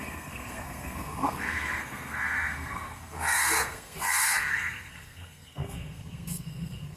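A crow cawing: two loud, harsh caws in quick succession about three and a half seconds in, after a few fainter calls.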